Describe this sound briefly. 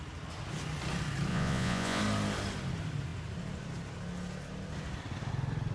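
A Honda Vision motor scooter running as it rides off.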